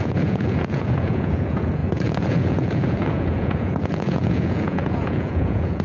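Aerial fireworks bursting in a dense, unbroken barrage: many sharp cracks over a steady low rumble.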